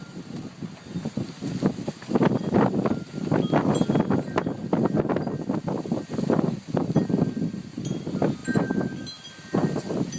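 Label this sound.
wind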